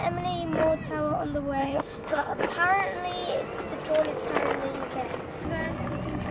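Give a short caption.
A child talking, high-pitched and in short phrases, over faint outdoor background.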